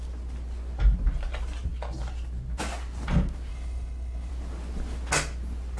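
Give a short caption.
A few knocks and thumps of movement in a room over a steady low hum.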